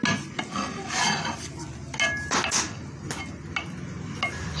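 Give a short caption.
A long metal ladle stirring rice in a large aluminium cooking pot, mixing chopped mint and coriander through the rice. It scrapes and knocks irregularly against the pot, and several knocks leave the metal ringing briefly.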